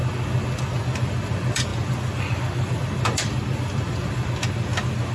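A few sharp clicks and light taps of a Phillips screwdriver and plastic parts on an MEI bill validator's bezel as its screws are worked out, the loudest about three and a half seconds in. A steady low hum runs underneath.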